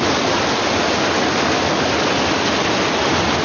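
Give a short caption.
Muddy floodwater in a rocky creek swollen by heavy rain, rushing and falling over the rocks in a steady roar.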